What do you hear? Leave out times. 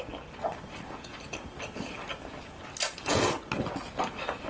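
Close-up slurping and chewing of naengmyeon cold noodles in broth: wet slurps.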